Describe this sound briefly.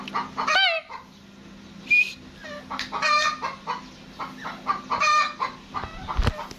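Gray francolin calling over and over, loud short notes repeated in quick phrases with brief pauses.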